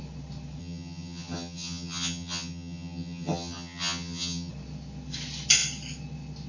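A metal spoon scraping and tapping in a cardboard pastry box as pastries are scooped out: a few light, separate clicks and scrapes, the sharpest about six seconds in, over a steady low hum.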